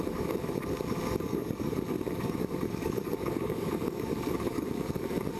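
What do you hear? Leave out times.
Multirotor drone's electric motors and propellers whirring steadily, heard from a camera on the drone, with a rushing low noise under a whine that wavers up and down in pitch as the motors change speed.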